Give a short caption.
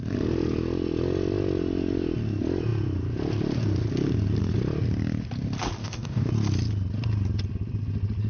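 Pit bike with a YX 140 single-cylinder four-stroke engine running hard and revving up and down on a rocky climb.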